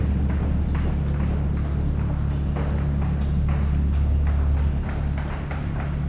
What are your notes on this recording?
pedestrians streaming through the underpass, the roar is an excavator operating above the ceiling of the underpass. there is a major constructions site around the traffic circle due to new tram station coming into existence.